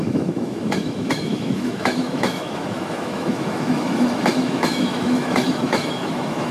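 Passenger train rolling slowly past through a station, its wheels clicking over rail joints in pairs about once a second, over a steady hum and rumble.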